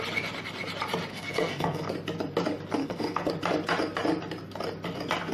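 Manual whisk churning a thin egg, sugar and milk batter in a bowl: irregular scraping, sloshing strokes, several a second.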